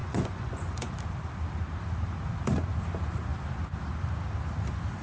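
Plastic packing straps around a cardboard box being cut, each giving a sharp snap: two loud snaps about two seconds apart, with a fainter click between, over a low steady hum.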